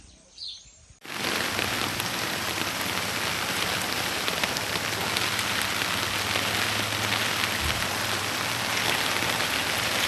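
A couple of faint bird chirps, then about a second in, an abrupt change to heavy rain falling steadily on a flooded street: a dense, even hiss.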